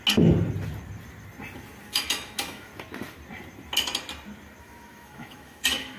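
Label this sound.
spanner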